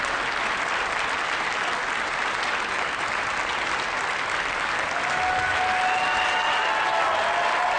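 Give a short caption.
Concert-hall audience and orchestra applauding steadily.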